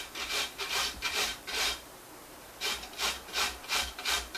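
A peeled raw potato being grated on a stainless steel box grater: rhythmic scraping strokes, about three a second, with a pause of about a second near the middle.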